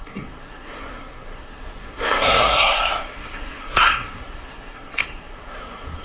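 A man breathing out heavily for about a second, then a sharp click a moment later and a fainter click about a second after that.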